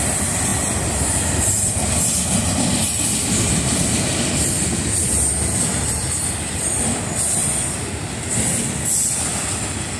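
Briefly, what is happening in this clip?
Freight train of autorack cars rolling past: steady rumble and clatter of steel wheels on the rails.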